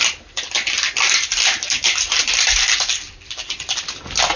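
Plastic Mini Brands packaging crinkling and tearing as it is opened by hand, in dense rustling bursts through the first three seconds, then one more short crackle near the end.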